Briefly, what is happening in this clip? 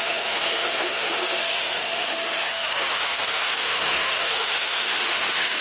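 Close-miked Hart stick vacuum running at steady speed, its motor humming under a constant crunching and rattling as it sucks up heaps of confetti and sequins from the carpet.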